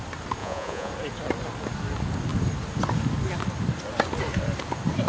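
Tennis ball being struck and bouncing on a hard court, sharp knocks roughly once a second, over a steady low wind rumble on the microphone.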